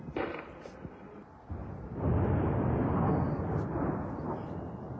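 An explosion booming in the distance, its low rolling rumble swelling and fading over about two to three seconds, with a shorter sharp sound about half a second in.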